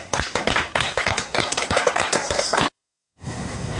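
Hands clapping in quick, irregular claps that cut off suddenly about three seconds in, followed by faint room tone.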